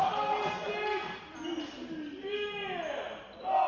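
Sports shoes squeaking on a sports hall floor in short, pitch-bending chirps, mixed with players calling out between volleyball rallies.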